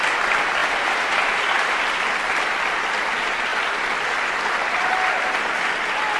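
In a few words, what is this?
audience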